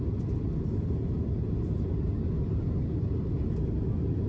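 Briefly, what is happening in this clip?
Steady low rumble of a Boeing 767-400's engines and airflow heard inside the cabin on final approach.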